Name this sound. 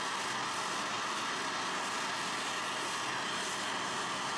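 torch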